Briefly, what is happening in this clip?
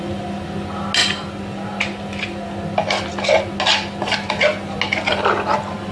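Metal spoon clinking and scraping against a plate and a mortar as papaya salad is served out.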